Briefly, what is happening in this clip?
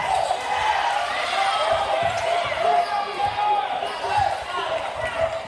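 Basketball game sounds in a gymnasium: a basketball bouncing on the hardwood floor in short knocks, over a steady layer of spectators' and players' voices and shouts.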